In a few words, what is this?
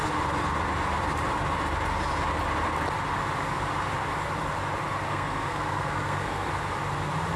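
background noise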